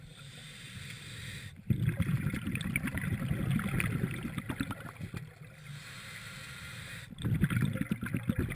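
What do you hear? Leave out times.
Scuba diver breathing through a regulator underwater.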